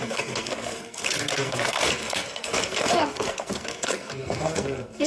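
Handling noise: a quick run of clicks and rattles as small objects are handled, densest in the first half, with bits of a voice.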